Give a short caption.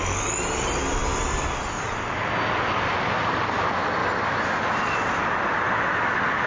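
A rear-engined regional jet's turbofans whine on the runway.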